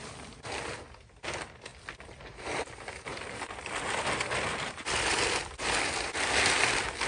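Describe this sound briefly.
The tarp cover of a Harbor Freight CoverPro 10 x 17 carport crackling and rustling as it is dragged over the metal pole frame.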